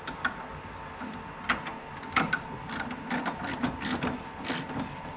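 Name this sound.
ratchet wrench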